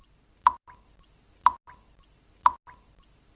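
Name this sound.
water drop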